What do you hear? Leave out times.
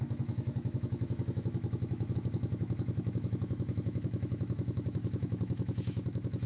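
Honda ATC's single-cylinder engine idling with a fast, even beat.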